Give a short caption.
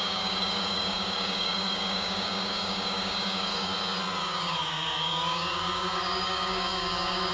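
DJI quadcopter's electric motors and propellers whining, heard from the GoPro mounted on the drone. The pitch rises as it lifts off.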